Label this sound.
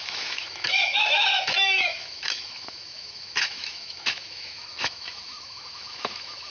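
spade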